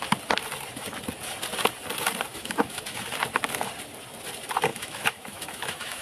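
Dry, dusty sand-cement chunks crushed and crumbled by hand: irregular crisp crackles and crunches, with scattered sharper snaps as pieces break.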